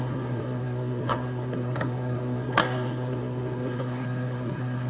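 Steady low electrical hum with a few light metallic clicks as welding wire is fed into a MIG welder's wire-feed drive rolls. The loudest click comes near three seconds in.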